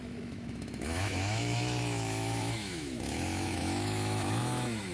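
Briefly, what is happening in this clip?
Chainsaw revving up in three long bursts while cutting fallen tree branches, its pitch rising and dipping under load, and dropping back to a lower running note between cuts.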